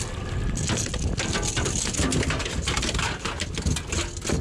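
Rapid, irregular knocks and slaps as a freshly landed threadfin salmon thrashes against the aluminium boat's deck and hull, over a steady low rumble.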